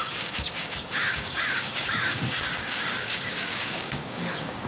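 A bird calling in short rising-and-falling notes, about two or three a second, fading out after about three seconds, over a steady outdoor hiss with a few light clicks and knocks.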